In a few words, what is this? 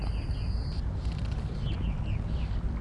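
songbird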